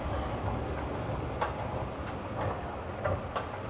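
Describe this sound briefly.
Escalator running: a steady rumble with irregular clicks and clacks.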